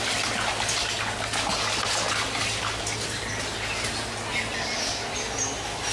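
Birds chirping over scattered rustles and light splashes of footsteps wading out of shallow pond water and through leafy undergrowth.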